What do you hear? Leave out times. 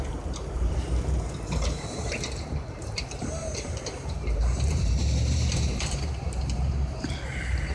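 Engine of a pickup truck fitted with a snowplow, running as the truck manoeuvres, with a low rumble throughout.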